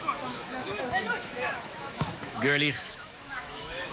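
A football kicked once: a single sharp thump about two seconds in, as the ball is struck long.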